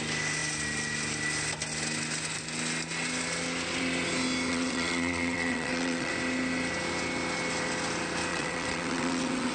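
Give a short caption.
Steiner 430 tractor engine running under load, driving a Ventrac flail mower through tall grass, with a steady high whine above the engine.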